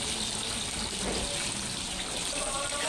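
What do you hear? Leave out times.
Coconut milk simmering and bubbling in a wide aluminium pan, with a steady hiss.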